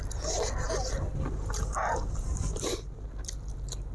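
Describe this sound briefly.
Close-miked chewing and mouth clicks of a person eating.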